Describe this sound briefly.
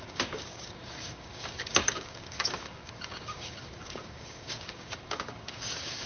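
Plastic grille being handled and seated onto a plastic bumper cover: scattered light clicks and taps, about ten over the span, as its anchors go into the holes.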